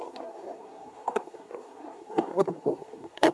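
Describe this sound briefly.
Muffled underwater noise picked up by an underwater camera: gurgling, bubbling water with irregular knocks and clacks.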